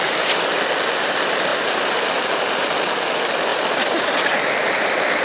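Rain falling on a tarp shelter overhead, a steady dense hiss with two brief ticks.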